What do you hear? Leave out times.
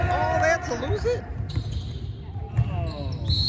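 Basketball dribbled on a hardwood gym floor during a game, with sneaker noise and players' and spectators' voices echoing in the large gym.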